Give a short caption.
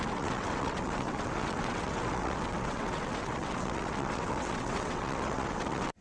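Indian Railways express train running at speed, heard from on board as a loud, steady rumble and rush of noise.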